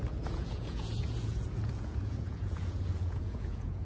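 Wind on the microphone: a steady low rumble with a fainter hiss above it, no distinct events.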